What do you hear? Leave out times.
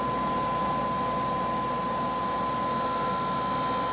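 Skate sharpening machine's grinding wheel running with a steady motor hum.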